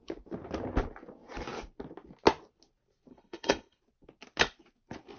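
Large cardboard advent calendar box being shifted and handled, rustling and scraping. Then a cardboard door is torn open and its contents pulled out, with three loud sharp snaps in the second half.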